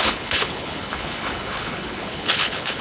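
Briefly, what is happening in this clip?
Flat paintbrush rubbing acrylic paint onto paper, the bristles scratching faintly.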